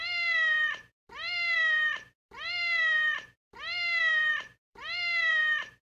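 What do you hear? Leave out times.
An animal calling: two short calls.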